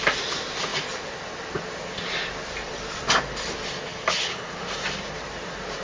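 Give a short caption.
Pages of a paperback book handled and turned.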